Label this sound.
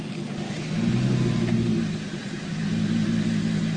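truck engine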